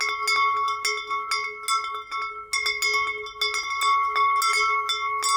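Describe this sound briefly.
Wind chimes ringing, struck irregularly and often by the wind, the same few tones ringing on and overlapping.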